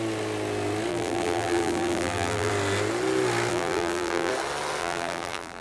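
Prototype single-stage R/C snow blower running as it clears snow, its motor pitch wavering up and down under the changing load. The sound drops away sharply about five seconds in.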